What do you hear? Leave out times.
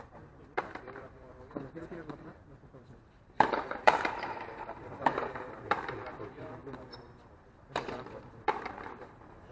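Frontenis rally: the ball cracking off the rackets and smacking against the frontón wall and floor in quick sharp hits, with a short ringing echo after each. The hits come in several bursts of exchanges with short pauses between them.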